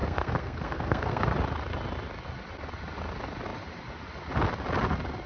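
Motorcycle riding along a highway: steady low engine rumble with wind and road noise, and a brief louder rush near the end.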